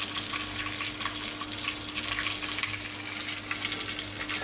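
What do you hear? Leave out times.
Fish frying in oil in a wok.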